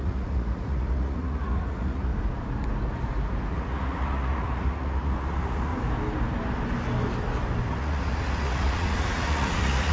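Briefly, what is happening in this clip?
Road traffic on a city street: a steady rumble of cars.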